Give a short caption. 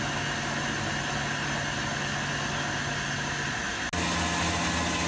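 Tormach PCNC 1100 CNC mill spindle running as a milling cutter machines an aluminium block under flood coolant: a steady machining hum and whine.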